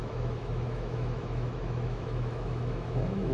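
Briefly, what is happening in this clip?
Steady low electrical hum with a faint regular throb underneath.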